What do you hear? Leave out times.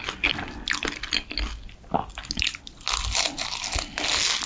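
Close-miked chewing of a raspberry-filled cronut: the flaky, crisp croissant-doughnut pastry crunches in irregular crackles as it is bitten and chewed with the mouth full.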